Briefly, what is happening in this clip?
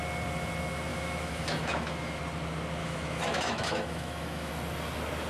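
JCB JS200LC tracked excavator's diesel engine running steadily while the upper house slews round, with a few sharp clunks from the machine and a brief high whine early on.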